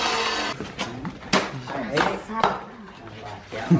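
Three sharp cracks about half a second apart near the middle, from the crisp skin of a whole roast pig being handled and readied for carving with a cleaver.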